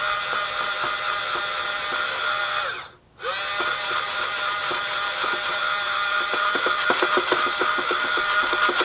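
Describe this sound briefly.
DIY pellet feeder's electric motor running with a steady whine in three runs separated by brief stops, with a few sharp clicks in the gap before the last run.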